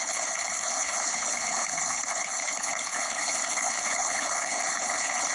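Applause from a roomful of people clapping, starting suddenly and holding steady and loud throughout.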